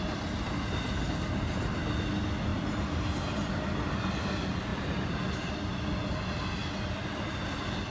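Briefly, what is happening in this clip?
Florida East Coast Railway intermodal freight cars rolling steadily past: a continuous, loud rumble of steel wheels on the rails.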